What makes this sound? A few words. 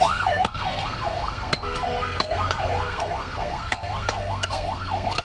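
siren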